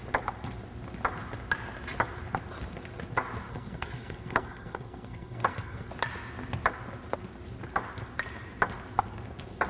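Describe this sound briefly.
Table tennis rally.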